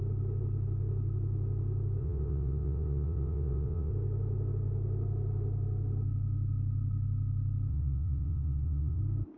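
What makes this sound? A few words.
drone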